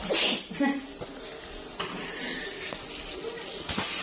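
A person sneezes once, sharply, about a third of a second in. After it comes a faint steady hiss with two light clicks.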